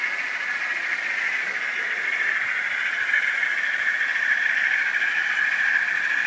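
OO gauge model trains running on a garden layout: a steady whirring hiss of their motors and wheels on the track.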